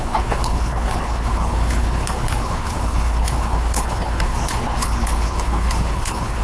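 Butterfly knife (balisong) being flipped by hand: a run of sharp, irregular clicks, about two a second, as the handles swing open and shut, over a steady low rumble.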